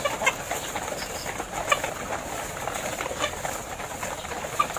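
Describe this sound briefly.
A house full of caged ready-to-lay hens clucking at feeding time: a steady murmur from many birds.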